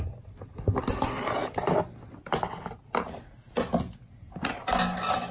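Plastic table fan being handled and set down on a hardwood floor: rustling and scraping with several sharp plastic knocks against the wood.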